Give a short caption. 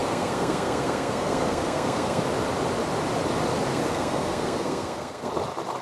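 Wind rushing over the microphone and a Tesla Model X's tyres splashing and hissing through slush and snow.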